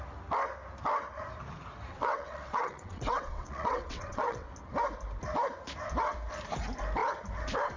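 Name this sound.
dog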